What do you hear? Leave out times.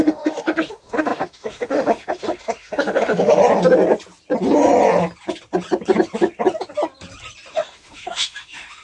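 A flock of hens clucking and calling close by.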